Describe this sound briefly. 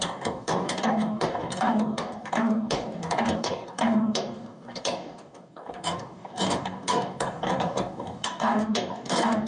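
Hand ratchet wrench clicking in quick runs, worked back and forth on a fitting at the dryer's gas burner assembly.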